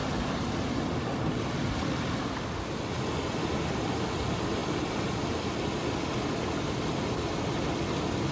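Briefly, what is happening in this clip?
Small waterfall pouring into a rocky pool, a steady, even rush of falling and splashing water.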